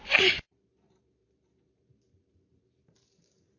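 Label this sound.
dominoes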